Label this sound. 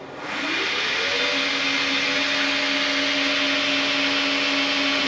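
metal lathe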